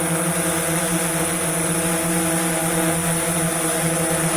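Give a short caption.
DJI S1000+ octocopter's eight electric rotors running in steady flight: a loud hum of several steady tones with a thin high whine above.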